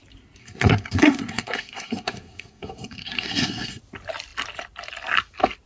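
Small mouth noises picked up close on a studio microphone: wet lip smacks and tongue clicks, loudest about a second in, then scattered and fainter.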